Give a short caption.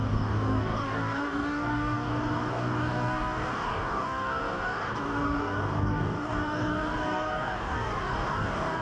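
Audi R8 LMS GT3 EVO race car's V10 engine at racing speed, heard from inside the cockpit: it climbs in pitch under acceleration, steps at each gear change, and drops through downshifts under braking, several times over.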